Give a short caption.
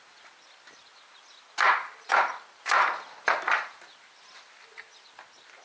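Sharp knocks on old wooden roof planks: a few faint taps.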